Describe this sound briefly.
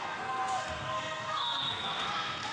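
Voices of players and spectators ringing in a large gymnasium, with a ball bouncing on the hardwood floor now and then and several louder bursts of shouting.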